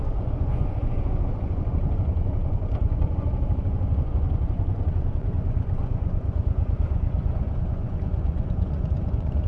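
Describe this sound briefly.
Suzuki Boulevard M50's V-twin engine running steadily with a low rumble.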